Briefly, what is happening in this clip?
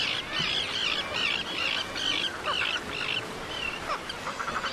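Seabirds calling at a breeding colony.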